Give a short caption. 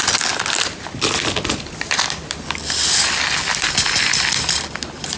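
Small plastic baggie of diamond-painting drills crinkling as it is handled, with many light, quick clicks scattered through.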